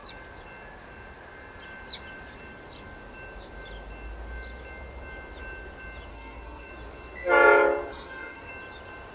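Horn of a freight train's lead diesel locomotive, G class G536: one short blast about seven and a half seconds in, over the low rumble of the approaching locomotives' engines.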